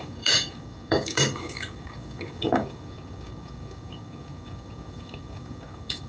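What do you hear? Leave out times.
Spoon clinking and scraping against a cereal bowl in irregular sharp clicks, with crunchy chewing of cereal between spoonfuls.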